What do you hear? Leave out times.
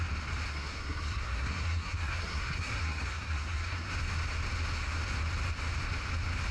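Motorcycle cruising at steady road speed: a steady low engine drone mixed with constant wind rush on the microphone.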